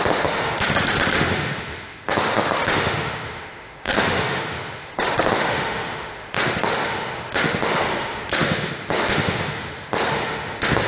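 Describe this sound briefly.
A fireworks barrage firing shot after shot.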